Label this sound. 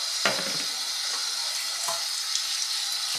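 water tap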